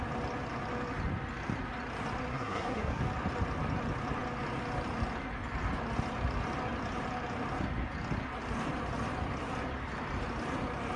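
Truck-mounted drilling rig's diesel engine running steadily, easing off slightly near the end.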